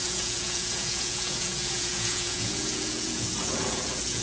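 Flour-dredged salmon pieces frying in oil in a skillet, a steady sizzle.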